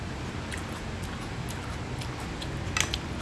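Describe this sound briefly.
A metal spoon scraping and clicking against a nonstick frying pan while fried rice is stirred, with scattered clicks.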